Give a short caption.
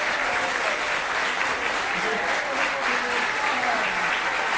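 Audience applauding steadily for a middle school jazz band, with scattered voices calling out and cheering over the clapping.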